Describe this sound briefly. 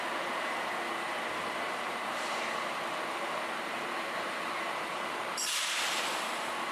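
Washington Metro 2000-series subway car standing at an underground platform, its equipment giving a steady hum.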